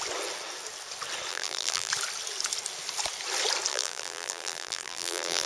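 River water rushing and lapping, a steady hiss.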